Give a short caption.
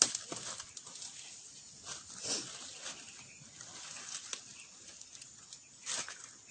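Small open wood fire crackling.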